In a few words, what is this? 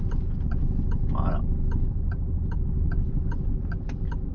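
turn signal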